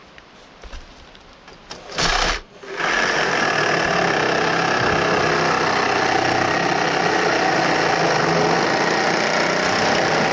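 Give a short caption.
Cordless reciprocating saw cutting through a burned trailer's rusted metal frame.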